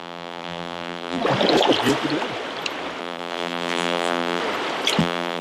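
River current flowing steadily, a continuous wash of moving water that grows louder about one and a half seconds in.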